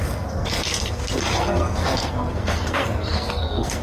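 Scattered light steps and knocks of a person moving about and handling a large terracotta pot, with a brief high squeak about three seconds in.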